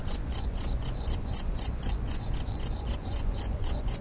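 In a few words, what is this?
cricket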